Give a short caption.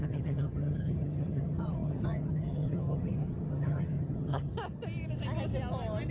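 Passenger plane cabin noise in flight: a steady low drone of the engines and airflow.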